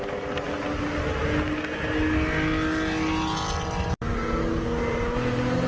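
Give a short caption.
Turbocharged four-cylinder engine of a 2018 Hyundai Elantra Sport accelerating hard, heard from inside the cabin. Its pitch climbs steadily and drops back at each upshift, several times over.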